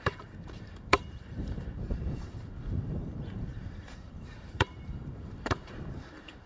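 A basketball bouncing on an outdoor hard court: about five single, sharp bounces at irregular spacing, over a low steady rumble.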